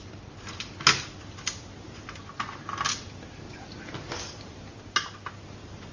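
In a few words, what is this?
disc drive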